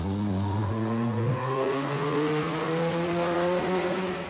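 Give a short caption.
Turbocharged, bridgeported 13B rotary engine in an RX-7 doing a boost-test pull at about 7 psi.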